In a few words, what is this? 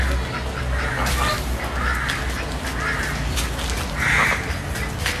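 bird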